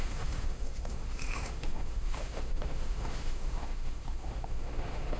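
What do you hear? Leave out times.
A person chewing and biting food close to the microphone: a string of wet mouth clicks and smacks.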